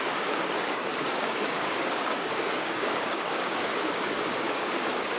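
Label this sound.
water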